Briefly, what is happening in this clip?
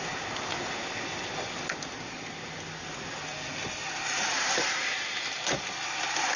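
A car driving on a wet road, heard from inside the cabin.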